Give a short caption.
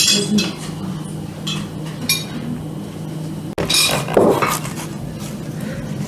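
Forks and knives clinking and scraping on china plates as people eat, in scattered short clinks.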